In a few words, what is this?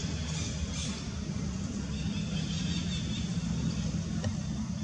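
animal calls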